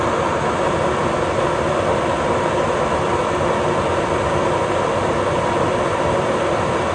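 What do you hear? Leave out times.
Electric nail drill (e-file) running steadily with a thin bit worked along the cuticle to lift it from the nail plate: a constant motor whine over a gritty grinding hiss.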